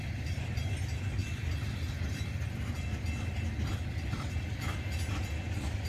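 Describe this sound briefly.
Freight train of open-top hopper and gondola cars rolling past close by: a steady low rumble of wheels on rail with faint scattered clicks.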